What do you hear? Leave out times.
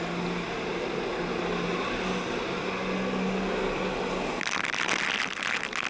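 Personal watercraft engine running steadily to drive a flyboard through its hose, over the rush of churning water.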